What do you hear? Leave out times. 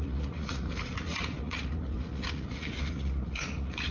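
Soft rustling and light clicks from a cloth drawstring pouch being loosened by hand and a small cardboard box being drawn out of it.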